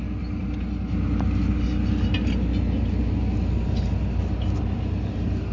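An engine idling steadily nearby, a constant low hum, with a few faint ticks.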